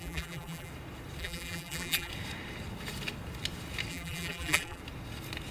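Sheets of paper handled and shuffled at a podium microphone: scattered light clicks and rustles, with one sharper tick about four and a half seconds in, over a steady low rumble.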